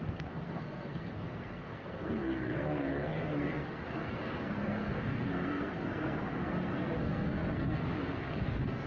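Boeing 737-800's CFM56 jet engines at taxi power, a steady low rumble.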